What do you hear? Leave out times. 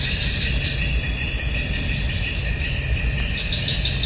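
Night chorus of crickets and other insects.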